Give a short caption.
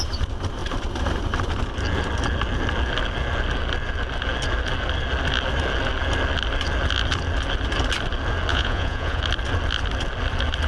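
A faired human-powered racing vehicle running at speed, heard from inside its enclosed shell: a steady low rumble of the tyres and body on the road, with frequent small ticks and rattles.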